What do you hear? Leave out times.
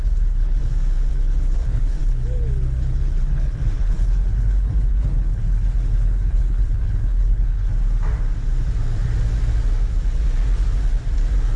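Truck engine running as the truck drives onto a ferry's vehicle deck, heard from inside the cab as a steady low rumble.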